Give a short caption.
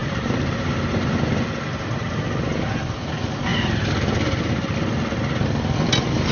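Small motorcycle-type engine running with road noise while riding along a street, its whine rising and falling several times, with a couple of sharp clicks.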